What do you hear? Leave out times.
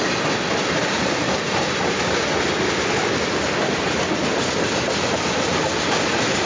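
Freight train of tank cars rolling steadily past at close range: a continuous rumble of wheels on rail with rhythmic clicking as the wheels cross the rail joints.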